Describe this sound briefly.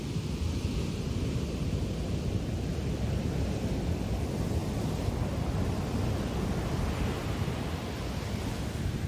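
Heavy surf breaking and foam rushing up a sandy beach.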